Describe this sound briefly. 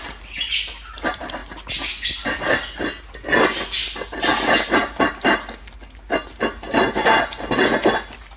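Dog licking out a stainless steel food bowl, the bowl clanking and scraping on the tile floor in irregular clusters of sharp metallic knocks.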